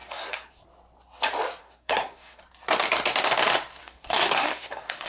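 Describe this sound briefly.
A deck of tarot cards being shuffled: about half a dozen short bursts of rapid flicking clicks with brief pauses between them.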